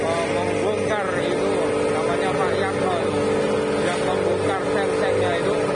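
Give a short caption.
Fire truck's engine and water pump running steadily at an even speed, with a continuous, unchanging note. Voices can be heard talking underneath.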